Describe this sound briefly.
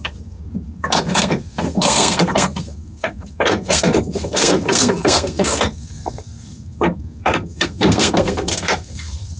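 Tool work on a car's sunroof assembly: a power driver running in short bursts.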